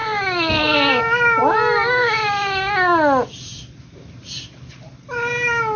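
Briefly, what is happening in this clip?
Cats yowling in a hostile standoff between a big black cat and a kitten that resists it.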